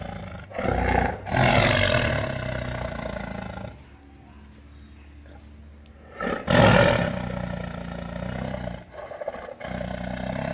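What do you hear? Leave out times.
A caged tiger snarling and roaring angrily at close range.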